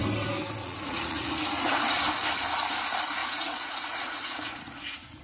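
Back-spud Eljer Toilette female urinal flushing: a rush of water into the bowl, strongest over the first couple of seconds, then gradually dying away.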